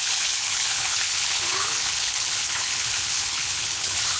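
Freshly chopped onions sizzling in hot oil, a steady frying hiss. One short knock near the end.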